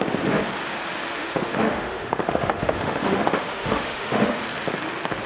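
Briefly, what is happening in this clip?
Fireworks display going off in a continuous barrage.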